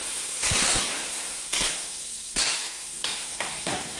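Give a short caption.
Pneumatic impact wrench on a motorcycle's rear axle nut.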